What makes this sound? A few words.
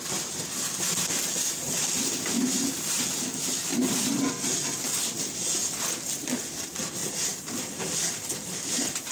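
handling noise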